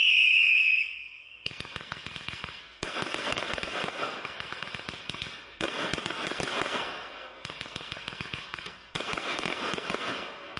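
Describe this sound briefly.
Hallmark Shockwave fanned firework barrage firing.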